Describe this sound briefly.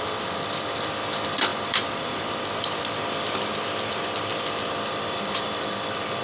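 A few sharp metal clinks of hand tools and engine parts as a mechanic works around the alternator in a car's engine bay, over a steady workshop hum.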